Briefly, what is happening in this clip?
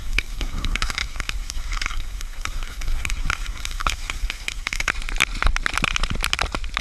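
Dense, irregular crackling and rustling picked up through a mud-spattered action-camera housing as its wearer moves along a muddy course, over a low rumble.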